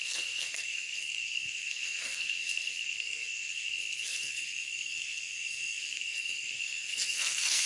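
Steady, high-pitched drone of insects in the surrounding vegetation. From about seven seconds in, a louder stretch of rustling and crackling rises over it.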